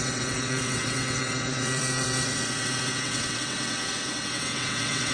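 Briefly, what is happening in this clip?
AC TIG welding arc from an Everlast 325 EXT buzzing steadily as it lays a bead on a cast aluminum oil pan.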